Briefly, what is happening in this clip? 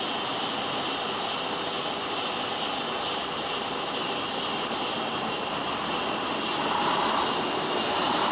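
Diesel engine of a double-decker bus running as it passes close by and pulls away, over steady street-traffic noise.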